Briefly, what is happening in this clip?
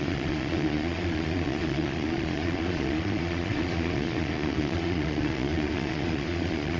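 Combine harvester running steadily while harvesting corn, heard from inside the cab as a constant drone of engine and machinery.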